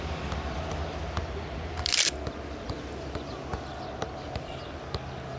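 A football being juggled by a seated player, tapped up off the boot again and again in light, quick knocks about twice a second. One much louder sharp knock comes about two seconds in, over a low steady hum.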